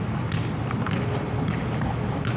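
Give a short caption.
A size one soccer ball being juggled.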